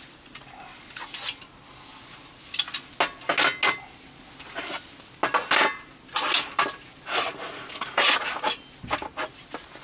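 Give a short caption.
Metal cookware and utensils clinking and knocking for a while.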